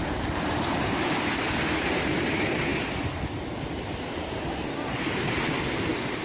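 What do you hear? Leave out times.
Small sea waves breaking and washing up a sandy beach.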